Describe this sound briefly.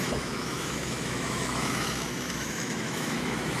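Electric RC dirt modified race cars with 17.5-turn brushless motors running laps on a clay oval. A steady hiss of the cars on the dirt, with high motor whines rising and falling as they pass.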